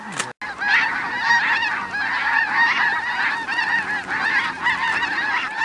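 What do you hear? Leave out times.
Large flock of snow geese calling overhead.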